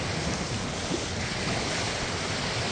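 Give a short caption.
Wind buffeting the microphone over small waves splashing against the lakeshore and dock.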